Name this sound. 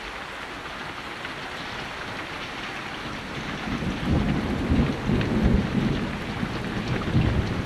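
thunderstorm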